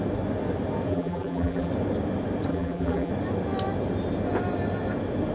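Steady hum and hiss inside a stationary E3-series Komachi Shinkansen passenger car, the train's onboard equipment running while it stands still.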